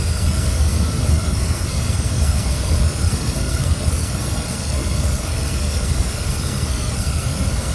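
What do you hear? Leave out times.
Cabin noise inside a Scania OmniExpress coach cruising at highway speed: a steady low rumble of engine and road under the even hiss of the coach's loud air conditioning.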